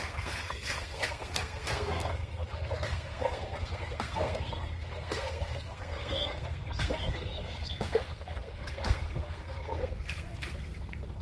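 Water trickling and splashing lightly as a wet cast net is drawn up out of shallow water and gathered by hand, with many small scattered drips and sloshes over a steady low rumble.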